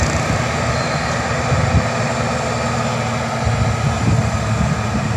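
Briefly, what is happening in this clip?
Loaded Hino 500 truck's diesel engine labouring at low speed as it climbs a steep hill under load, a steady low rumble that surges unevenly.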